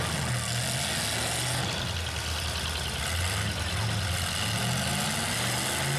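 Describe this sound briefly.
Demolition derby pickup truck engines running and revving, the pitch rising and falling again and again.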